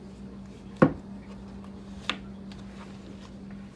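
Two taps on a hardcover book's cover: a louder tap about a second in, then a sharper, higher click a little over a second later, over a faint steady hum.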